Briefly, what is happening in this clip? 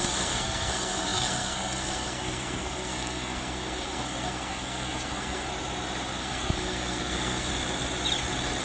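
Kubota M6040SU tractor's diesel engine running steadily under load while cultivating a flooded, muddy paddy field, heard from a distance.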